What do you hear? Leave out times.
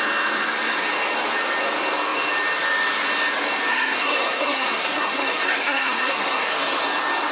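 Electric floor edger running steadily, its sanding disc grinding down a high seam in plywood underlayment, with a high motor whine over the sanding noise.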